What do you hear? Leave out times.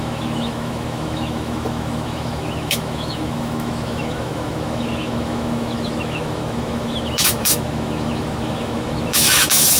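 Steady low hum with a few light clicks.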